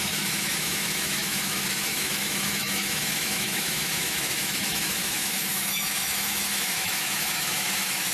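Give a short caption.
Sawmill band saw headrig running and cutting lengthwise through a large log.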